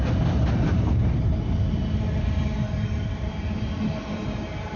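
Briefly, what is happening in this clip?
Intermodal container freight train's loaded wagons rolling past close by: a continuous rumble and clatter of wheels on rail.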